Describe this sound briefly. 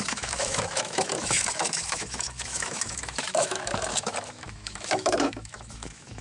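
Clattering, scraping and repeated knocks as a wire-framed mesh crab trap and a plastic basket are handled in a small boat.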